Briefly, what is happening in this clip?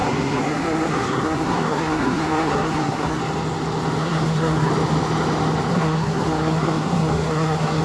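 CLAAS Crop Tiger 40 combine harvester running in standing maize: the diesel engine and the threshing machinery make a loud, steady mechanical din.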